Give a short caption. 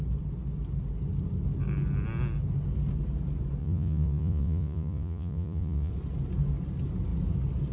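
Steady low rumble of a small car's engine and tyres on a wet road, heard from inside the cabin.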